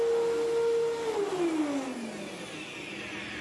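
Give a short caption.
Bagless upright vacuum cleaner's motor running with a steady whine.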